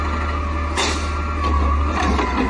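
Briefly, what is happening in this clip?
CNG automated side-loader garbage trucks working.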